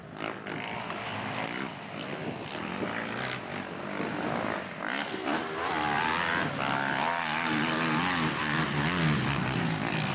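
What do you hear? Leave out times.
Racing quad bikes' engines revving hard, the pitch climbing and falling over and over with throttle and gear changes, with a couple of brief lulls.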